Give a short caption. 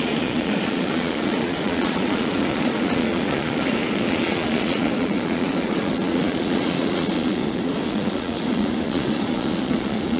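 Freight train hauled by a Siemens Vectron electric locomotive.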